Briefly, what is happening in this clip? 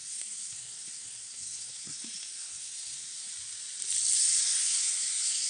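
Onion-and-spice masala sizzling steadily as it fries in a hot kadai.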